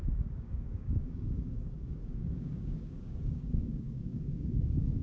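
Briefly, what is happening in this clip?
Wind buffeting the microphone: an uneven low rumble that swells and fades.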